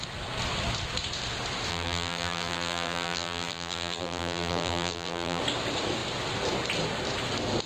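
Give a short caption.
Monsoon thunderstorm: steady rain falling, with low rolls of thunder swelling and fading.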